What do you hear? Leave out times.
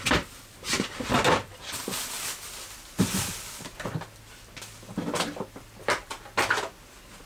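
Kitchen work in a small caravan kitchen: a string of irregular knocks, clicks and clatter as cupboard doors and drawers are opened and shut and cooking things are handled, with rustling in between.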